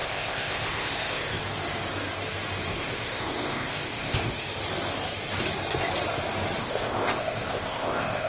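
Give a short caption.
Numatic vacuum cleaner running steadily with a floor nozzle on carpet, sucking up dust clumps and debris. Occasional clicks and crackles come as bits are pulled up.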